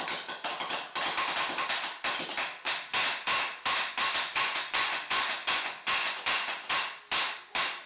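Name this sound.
plastic toys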